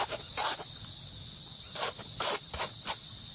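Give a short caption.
A rake scraping grass clippings across a concrete footpath in a dozen or so short, irregular strokes, over a steady high chorus of insects.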